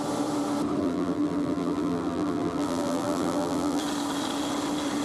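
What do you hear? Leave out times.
Bench power tools running steadily in a workshop, a bandsaw and a small belt sander cutting and sanding metal bracket pieces.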